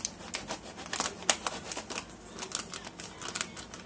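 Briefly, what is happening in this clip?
Clear plastic shrimp-transport bag crinkling and crackling in a dense run of sharp rustles as it is handled and opened.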